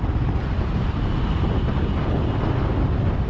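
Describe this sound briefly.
Motorcycle engine running steadily while riding in traffic, heard from the rider's seat.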